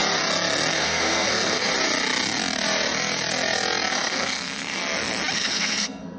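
Fiber laser marking machine engraving a black metal plate: a loud, steady, high hiss and crackle. It cuts off suddenly about five and a half seconds in, leaving a quieter hiss with a faint steady tone.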